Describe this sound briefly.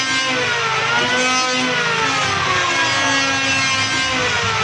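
Electric hand planer running loud.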